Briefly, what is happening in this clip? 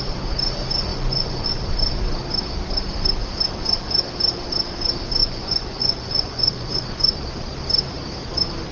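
Crickets chirping faintly: a quick, evenly spaced run of high chirps over a steady high-pitched trill.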